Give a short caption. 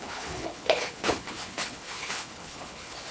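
Plastic squeegee scraping excess epoxy resin across wet fiberglass cloth on a surfboard and wiping it off on the rim of a cup: a dozen or so short, irregular scrapes and ticks.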